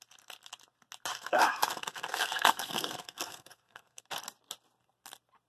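A trading card pack's foil wrapper being torn open and crinkled, loudest from about one to three seconds in. A few separate crackles follow as the cards are slid out of the wrapper.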